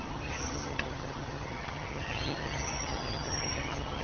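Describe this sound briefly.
Wild birds chirping and calling in short, scattered notes over a steady outdoor hiss.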